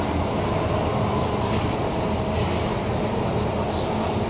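Bus engine running and road rumble heard from inside a moving double-decker bus, a steady drone with a couple of brief high clicks about three and a half seconds in.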